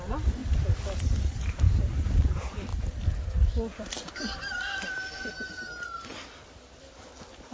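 Wind buffeting the microphone in a low rumble for the first few seconds, dying away as the camera moves inside the polytunnel. About halfway through comes one long, held, high-pitched animal call of about two seconds that falls slightly at the end.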